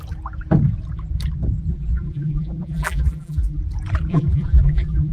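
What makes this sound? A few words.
water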